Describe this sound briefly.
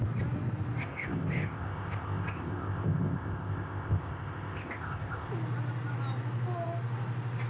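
A steady low hum under a continuous noisy background, with faint, indistinct voices, as picked up by a phone's microphone.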